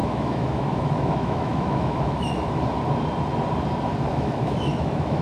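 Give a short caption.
Siemens C651 metro train running, heard from inside the carriage: a steady rumble of wheels and running gear under a constant high hum.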